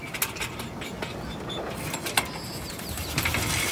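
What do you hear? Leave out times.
Scattered light clicks and knocks from the mast and its wire side stays being handled on a sailboat's deck, over steady outdoor background noise.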